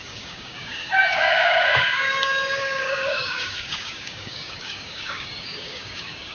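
A rooster crowing once, faint and distant: a single call of about two and a half seconds starting about a second in, dropping in pitch at its end.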